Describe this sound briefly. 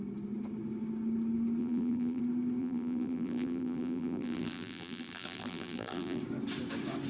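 A kitchen appliance's fan motor spins up.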